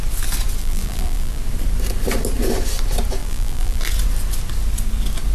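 Pokémon trading cards being handled: scattered light clicks and rustles, busiest about two seconds in, over a steady low hum.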